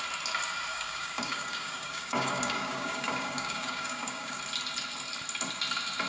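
Experimental sound piece made with kitchen utensils and popping candy: a steady watery hiss with a faint high tone and scattered crackles, and a fuller swell that comes in suddenly about two seconds in.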